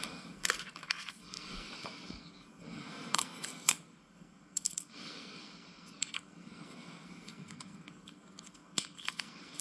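Metal flashlight parts and multimeter test leads being handled and fitted together: scattered sharp clicks and clacks, a few at a time, as pieces touch and the body sections are screwed up.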